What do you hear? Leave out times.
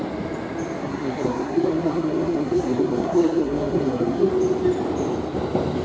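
Electric multiple-unit commuter train running past along the platform.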